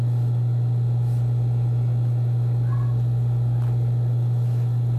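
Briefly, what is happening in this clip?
Steady low electric hum of an industrial sewing machine's motor running idle.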